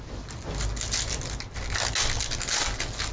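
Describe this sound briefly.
Foil trading-card pack wrapper crinkling and being torn open by hand.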